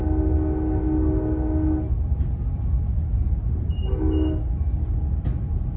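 Locomotive horn of the passing Amtrak San Joaquin train, a chord of several notes sounded as a long blast, a short one about two seconds later, and another long blast starting near the end, over the steady low rumble of the train.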